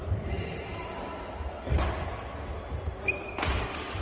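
Badminton racquets striking a shuttlecock in a doubles rally: three sharp hits about two seconds apart, with a short squeak just before the last one.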